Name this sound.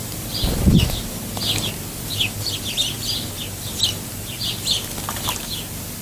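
songbird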